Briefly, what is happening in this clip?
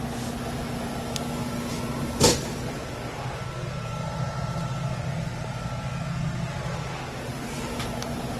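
Steady hum of a small commercial freezer's condensing unit running.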